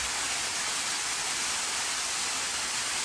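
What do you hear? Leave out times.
Small cascade waterfall pouring over rocks into a pond.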